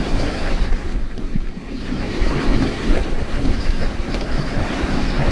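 Water trickling and splashing: a steady rushing noise with small ticks scattered through it.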